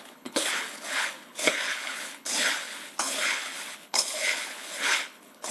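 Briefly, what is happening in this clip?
Roasted puffed rice (bhajke murmure) and fried peanuts and cashews being tossed in a steel bowl with a perforated steel spoon.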